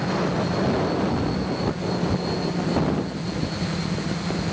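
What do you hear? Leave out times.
Electric motors and propellers of a MikroKopter XY8 coaxial quadcopter (eight rotors) buzzing steadily in flight, the pitch wavering a little as the motors adjust, with wind rushing over the onboard microphone.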